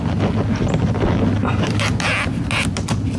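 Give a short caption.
Red release liner peeled off the adhesive tape of an AVS in-channel vent visor.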